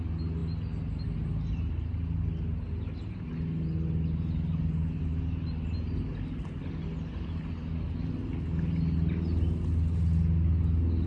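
Low, steady engine drone with a hum that swells and fades over a few seconds, with a few faint bird chirps over it.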